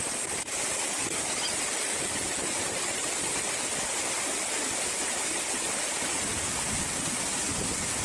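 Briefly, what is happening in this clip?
Steady rush of a shallow stream and small waterfall, with the Redcat RC rock crawler's motor running at times as the truck climbs the wet rocks.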